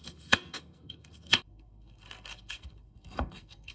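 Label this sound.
chopping and frying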